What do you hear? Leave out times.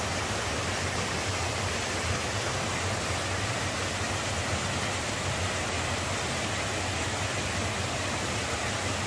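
Mountain stream rushing in small cascades over and between boulders: a steady, even rush of water.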